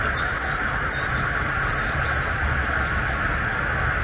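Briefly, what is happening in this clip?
Common starling singing.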